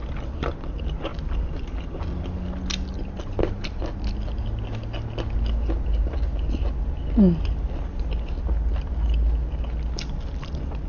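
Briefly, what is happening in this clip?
Close-up chewing and biting of braised pork belly.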